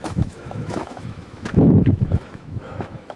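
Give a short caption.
Footsteps on loose stone and grit down a steep path, with knocks and scrapes from a hand-carried camcorder.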